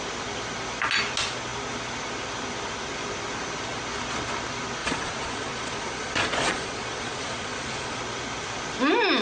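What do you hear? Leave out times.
A few sharp clinks of a metal fork against dishes.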